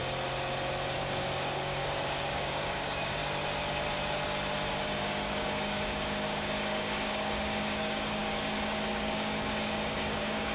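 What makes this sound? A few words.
motorcycle engine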